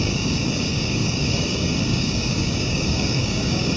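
Wind buffeting the microphone: a steady, gusty low rumble that lulls briefly and picks back up right at the start.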